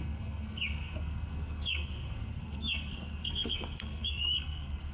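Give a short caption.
Steady low rumble of water and wind around a small anchored boat while a fishing reel is worked on a hooked fish, with scattered light clicks.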